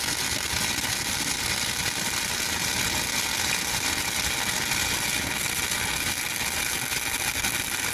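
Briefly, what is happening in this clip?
Wire-feed welder arc crackling steadily as it lays one continuous weld bead on steel angle iron.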